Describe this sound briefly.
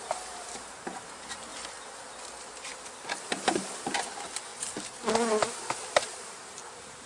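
Honey bees buzzing as a wooden package of bees is bounced and tapped against the hive box to shake them out, with sharp wooden knocks throughout.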